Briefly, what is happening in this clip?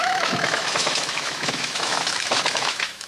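Small engine of the cable winch hauling the main lines, running hard with its pitch bogging down several times under the pull and recovering.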